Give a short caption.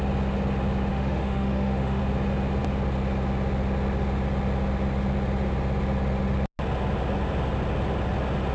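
Steady drone of a Diamond DA40's single piston engine and propeller in cruise, heard from inside the cabin.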